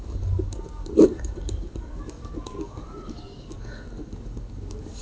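Pen writing on notebook paper: faint, scattered scratching strokes, with one short, louder knock about a second in.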